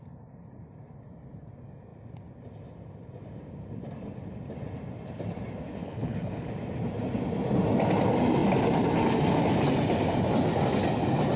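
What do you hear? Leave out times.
A diesel-hauled Pakistan Railways freight train (GEU-40 locomotive) approaching, growing steadily louder.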